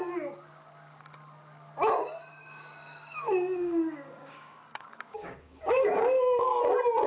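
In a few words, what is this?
dog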